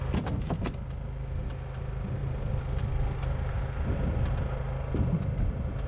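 Boat engine running steadily at idle, a low even hum, with a few sharp knocks about half a second in.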